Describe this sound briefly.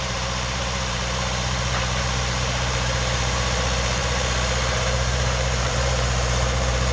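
Farm tractor's diesel engine running at a steady speed, growing gradually louder as it draws near while driving a side-mounted Weed Badger rotary weeder through the soil.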